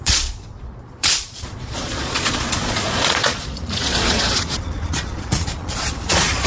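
Two sharp knocks about a second apart, then a rough, uneven noise broken by smaller clicks.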